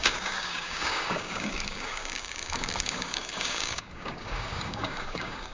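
Wind buffeting the microphone and water noise on a boat at sea, with a sharp knock about a third of a second in.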